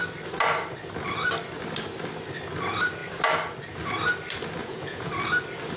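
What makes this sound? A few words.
air cylinder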